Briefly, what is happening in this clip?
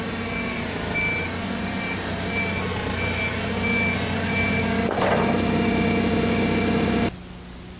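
Propane-powered Toyota forklift engine running as the truck reverses slowly.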